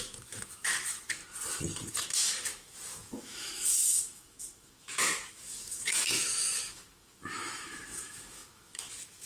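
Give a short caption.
Tarot cards being handled on a wooden table: irregular taps, clicks and papery card rustles as the cards are gathered and shuffled.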